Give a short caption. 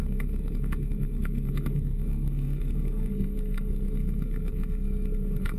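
Off-road vehicle engine running steadily while driving along a snowy trail, with a steady whine over the engine's hum.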